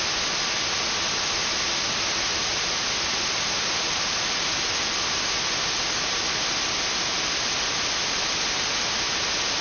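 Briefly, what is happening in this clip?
A steady, unbroken pure sine-wave test tone at 11,133 Hz: a single high-pitched whistle holding one pitch and level, played as a speaker-test and speaker-cleaning tone.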